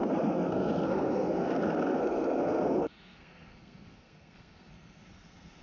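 Skateboard wheels rolling over rough asphalt, a steady rolling noise for about three seconds that cuts off suddenly, leaving only a faint background hiss.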